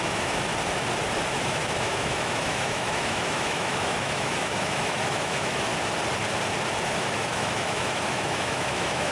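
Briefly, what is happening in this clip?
River water spilling over a low weir: a steady, even rush of falling water.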